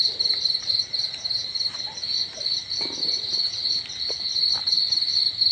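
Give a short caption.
Insects chirping in a steady, fast-pulsing high trill.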